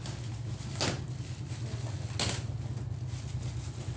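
Parcel wrapped in black plastic, with a cardboard box inside, being cut and torn open with a knife: crinkling and scraping, with two sharp rips about a second and a half apart. A steady low hum runs underneath.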